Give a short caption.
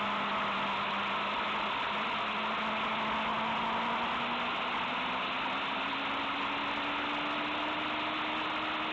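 Motorcycle engine pulling along at road speed under a heavy rush of wind noise on the microphone.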